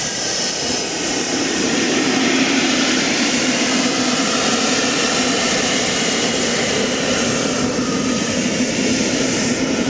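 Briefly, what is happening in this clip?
Twin jet engines of a large radio-controlled A-10 Warthog model running with a steady high whine while it taxis.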